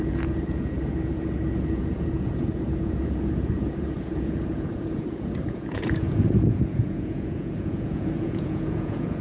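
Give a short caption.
Railway station ambience.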